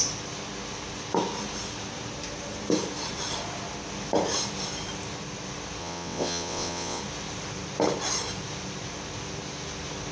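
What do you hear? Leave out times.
Kitchen knife chopping soft roasted eggplant on a round wooden chopping board.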